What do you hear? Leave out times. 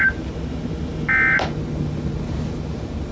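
Weather radio speaker sounding the Emergency Alert System end-of-message code.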